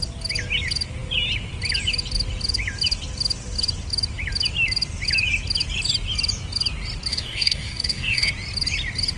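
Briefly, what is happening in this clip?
Nature ambience of insects chirping in a fast, even pulse, with many short high bird-like calls over it and a low steady rumble beneath.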